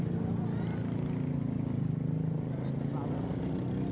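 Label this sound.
motorcycle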